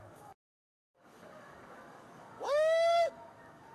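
A person's loud, high-pitched yell, rising sharply and then held for under a second, a little past halfway, over a steady background hubbub. The sound cuts out completely for about half a second near the start.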